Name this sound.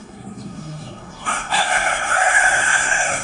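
rooster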